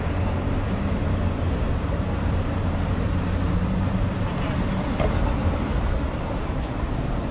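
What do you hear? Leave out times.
Steady city street and traffic noise heard while riding a bicycle.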